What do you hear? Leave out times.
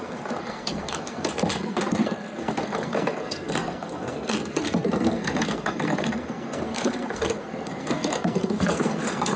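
Marbles rolling down a cardboard marble run: a steady rolling rumble along the cardboard tracks with many quick clicks and knocks as they hit the walls and turns.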